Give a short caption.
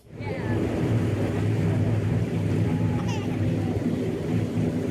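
Boat outboard motor running steadily at cruising speed.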